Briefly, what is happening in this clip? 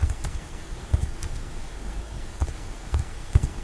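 Computer keyboard typing: irregular key clicks with short pauses between them as a line of text is typed.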